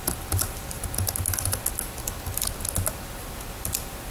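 Typing on a computer keyboard: irregular, separate keystrokes that are thickest in the middle as a short name is typed out.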